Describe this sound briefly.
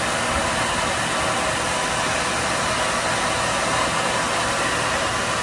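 Star SB-16D CNC Swiss-type lathe powered up and running.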